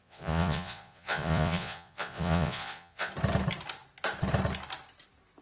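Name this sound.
outboard starter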